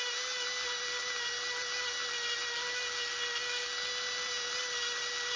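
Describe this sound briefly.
Handheld rotary carving tool fitted with a fine diamond burr, running at steady speed with a high, even whine as it smooths the wood of a pine knot.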